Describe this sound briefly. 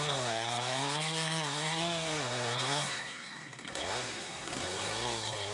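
Huztl 372, a Husqvarna 372XP-clone two-stroke chainsaw built with a 52 mm big-bore cylinder, running at high revs while cutting into the base of a large tree trunk, its pitch steady with a slight waver.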